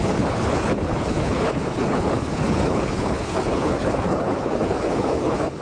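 Wind buffeting the microphone in a steady, loud rush, with deep rumbling at the low end.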